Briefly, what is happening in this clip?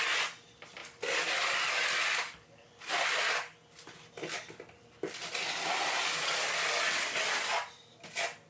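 Quarter-inch notched trowel scraping thinset mortar across a plywood floor, stroke after stroke, combing it into ridges to bed an uncoupling membrane.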